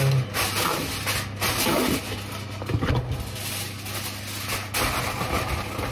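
Aluminium foil being pulled from its box and crinkled and pressed over a metal baking tray, in irregular spells of crackly rustling.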